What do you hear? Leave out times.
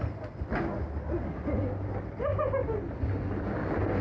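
Mountain bike ridden on a dirt trail.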